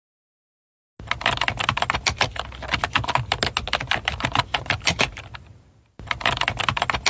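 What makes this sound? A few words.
computer keyboard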